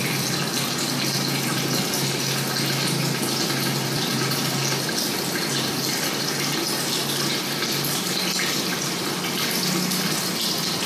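Aquarium filter running: water trickling and dripping steadily into the tank, over a low steady hum.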